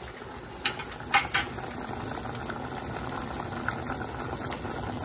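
Pot of Cornish hens boiling on the stove, a steady bubbling, with three sharp clicks about a second in, the second the loudest.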